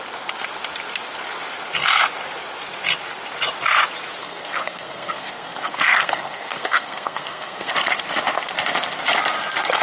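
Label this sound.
horse hooves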